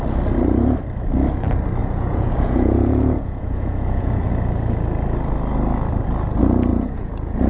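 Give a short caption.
Four-stroke dirt bike engine running as the bike is ridden along a rough, sandy trail, with wind buffeting the microphone in uneven gusts. Scattered knocks and rattles come from the bike going over bumps.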